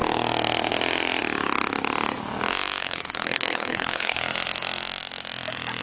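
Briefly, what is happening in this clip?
Small Yamaha dirt bike's engine revving hard as it rides away and fades into the distance.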